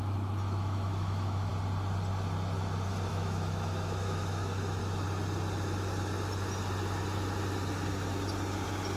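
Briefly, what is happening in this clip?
Komatsu D53A crawler bulldozer's diesel engine running under load as it pushes soil with its blade.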